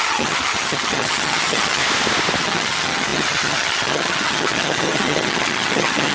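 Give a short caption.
Small waves washing steadily onto a sandy beach, with irregular wind rumble buffeting the microphone.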